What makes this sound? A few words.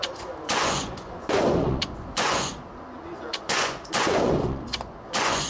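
rifle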